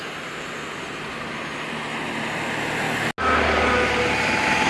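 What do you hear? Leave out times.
Road traffic: vehicles driving past one after another, each rising and fading.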